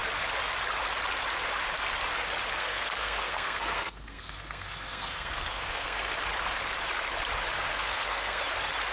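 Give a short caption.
Steady dense hiss of running water.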